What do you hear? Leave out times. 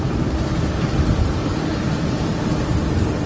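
Tulip bulb harvester running, its mesh sieve webs shaking bulbs and clay clods along with a continuous rattling patter over a steady machine hum.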